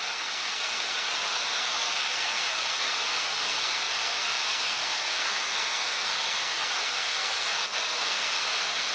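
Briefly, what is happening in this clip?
Steady rushing hiss of air on a Boeing 787-9 flight deck in flight: slipstream and air-conditioning noise, even throughout.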